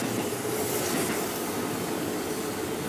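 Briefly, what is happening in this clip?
Keihan 6000-series electric train pulling out and accelerating past the platform.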